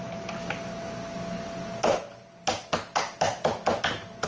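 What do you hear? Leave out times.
Slime being stretched, folded and pressed by hand on a tabletop, giving sharp pops and clicks from trapped air. A few spaced pops come first.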